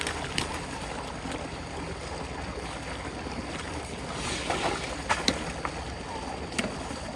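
Steady outdoor rushing noise of a small water spout splashing, with low wind rumble on the microphone and a few scattered sharp clicks.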